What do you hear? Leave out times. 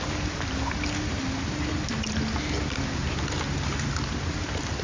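Low steady drone of a distant motor whose pitch shifts in small steps, with scattered crisp clicks of raw vegetables being bitten and chewed.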